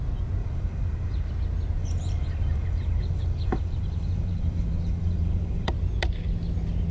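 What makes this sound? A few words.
knife batoning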